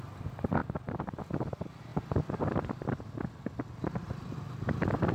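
Motorcycle running along on the road, with wind buffeting the microphone in irregular crackles; the rushing wind gets louder near the end.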